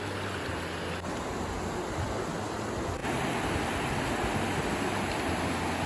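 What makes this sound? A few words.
stream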